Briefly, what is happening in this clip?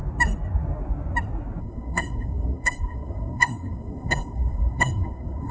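Eurasian coot calling.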